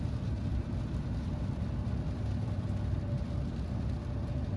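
Steady low rumble of a car in motion, road and engine noise heard from inside.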